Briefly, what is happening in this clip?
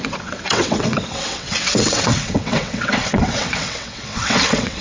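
Handling noise: scattered light clicks, taps and rustles.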